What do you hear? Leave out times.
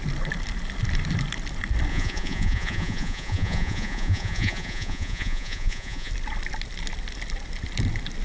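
Underwater ambience: muffled sloshing and rumbling of water moving around a submerged camera, swelling unevenly, with faint scattered clicks.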